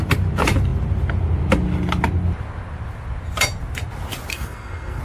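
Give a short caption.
Scattered clicks and light metallic clinks from tools and seat hardware as a truck seat is taken apart.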